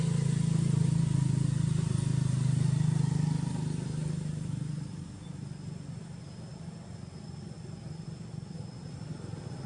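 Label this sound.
vehicle engine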